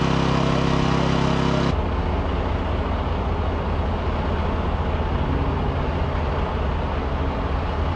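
Emergency vehicles' engines idling steadily. The engine sound changes abruptly about one and a half seconds in, to a lower, steadier hum.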